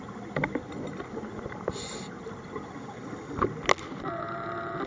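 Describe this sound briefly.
Underwater sound of scuba breathing through a regulator.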